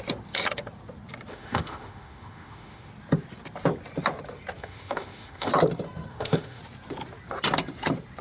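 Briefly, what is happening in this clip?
Irregular clicks, knocks and rattles of a plastic trunk-lid trim panel and the tools being handled while the trim is refitted over a newly installed trunk latch, the knocks coming in clusters with short pauses between them.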